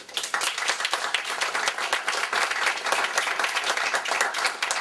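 Small audience applauding, many hands clapping at once; it starts a moment in and keeps going.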